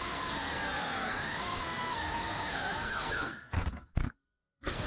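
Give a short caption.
A 3.5-inch cinewhoop FPV drone's brushless motors and propellers whine, the pitch bending up and down with throttle.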